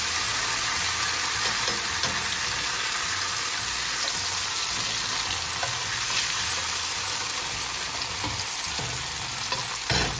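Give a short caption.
Tortillas dipped in mole sizzling as they fry in hot oil in a pan.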